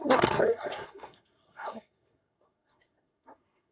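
A person's short, loud vocal outburst in the first second, then a brief fainter vocal sound about two seconds in, followed by quiet.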